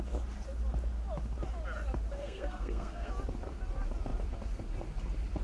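Footsteps crunching in snow at a steady walking pace, about two steps a second, with people's voices talking in the background in the middle of the stretch and a steady low rumble underneath.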